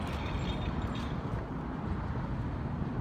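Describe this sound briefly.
Steady outdoor road-traffic noise, with no clear single event.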